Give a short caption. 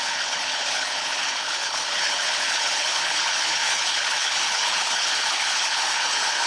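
Bajaj Pulsar NS200 motorcycle riding at speed.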